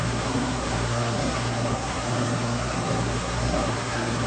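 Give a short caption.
Boat engine running steadily, a low continuous drone.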